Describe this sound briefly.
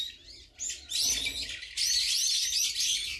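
Brown-eared bulbuls calling.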